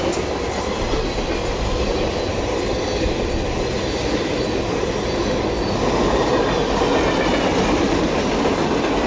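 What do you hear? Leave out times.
Freight cars of a mixed freight train rolling past close by: a steady rumble of steel wheels and a clickety-clack over the rail joints, swelling and easing as the cars go by, with a few brief high wheel squeals.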